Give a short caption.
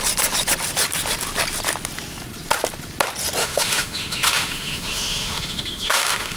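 A cleaver scraping and cutting through a stingray's skin and flesh on a round wooden chopping block, in quick repeated rasping strokes.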